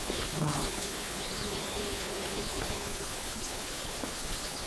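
A flying insect buzzing close by: a steady low hum that comes in about half a second in and fades out a couple of seconds later.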